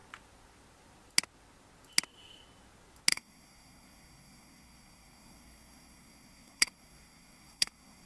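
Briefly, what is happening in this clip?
Computer mouse clicking.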